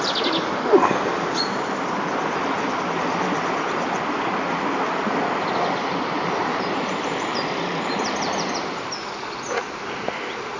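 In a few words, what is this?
waterfall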